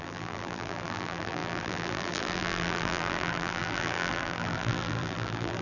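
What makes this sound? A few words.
engine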